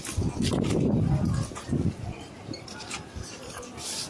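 Wind buffeting and handling noise on a handheld phone's microphone: a rumbling rush about a second in, with rubs and knocks as the phone is jostled, then quieter.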